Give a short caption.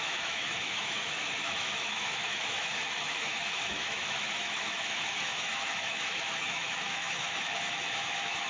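Sawmill saw running steadily.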